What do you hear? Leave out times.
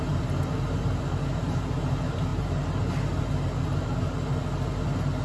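A kitchen fan running with a steady low hum and a faint even tone, no sizzle yet from the heating oil.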